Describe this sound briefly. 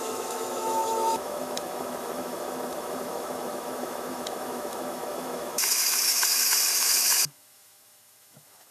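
Electric pottery wheel humming steadily as it spins, with the wet squish and scrape of clay being worked by hand.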